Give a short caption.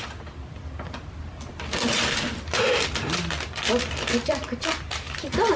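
Foil wrapping paper crinkling and tearing in repeated short bursts as a baby pulls it off a large gift box.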